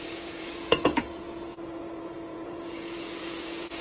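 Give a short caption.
Diced vegetables sizzling as they sauté in a stainless steel pan.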